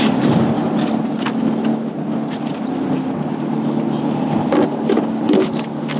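Steady low engine hum, with a few sharp knocks a little past the middle.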